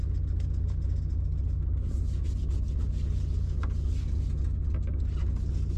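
Fishing boat's engine running steadily, a low even hum, with a hiss and scattered light ticks above it.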